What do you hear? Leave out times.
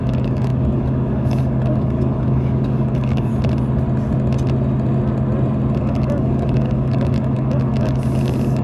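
Steady road noise and low engine drone inside a moving car's cabin, an even rumble with a constant low hum.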